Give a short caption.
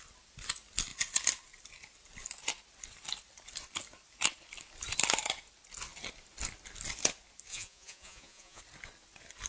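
A dog chewing and biting raw meat fed from the hand, close up: a quick, continuous run of wet chomps, snaps and crunches.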